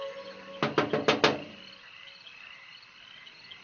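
Knuckles rapping on a window, a quick series of about five knocks about a second in. Insects chirr faintly and steadily in the background.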